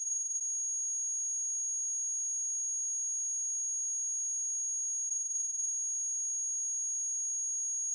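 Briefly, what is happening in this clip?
A pure 6621 Hz sine-wave test tone, a steady high-pitched whistle held at one pitch and one level without a break.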